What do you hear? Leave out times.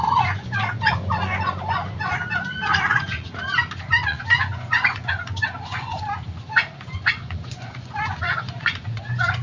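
Farmyard poultry flock, domestic turkeys among them, calling.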